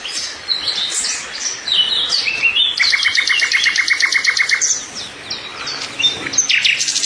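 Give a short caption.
Songbirds singing: phrase after phrase of fast trills and chirps.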